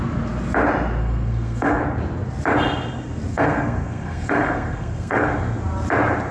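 Kitchen knife slicing a white radish into rounds on a plastic cutting board: seven steady strokes about a second apart, each a sharp knock of the blade through the radish onto the board.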